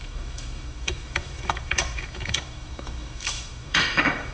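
A silicone spatula scraping and tapping against a stainless steel mixer bowl as bread dough is worked: a scattered run of light clicks and taps, with one sharper knock about four seconds in.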